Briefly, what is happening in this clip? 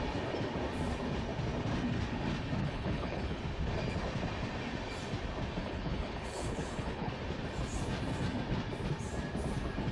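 Coaches of a long-distance express train rolling past at close range on the adjacent track: a steady rumble with wheels clattering over the rail joints.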